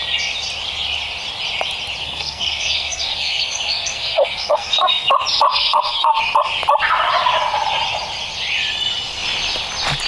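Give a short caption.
Wild turkey gobbling.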